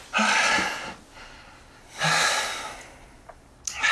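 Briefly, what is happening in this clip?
A man breathing heavily through an open mouth.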